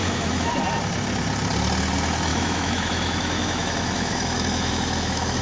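Terex backhoe loader's diesel engine running steadily while the machine works with a loaded front bucket, with a slight change in the low engine note about one and a half seconds in.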